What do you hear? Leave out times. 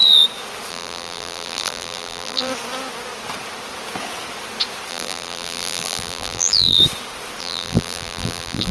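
Honeybees buzzing steadily around freshly installed nuc colonies.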